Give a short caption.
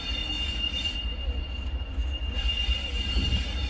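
Train approaching on the track.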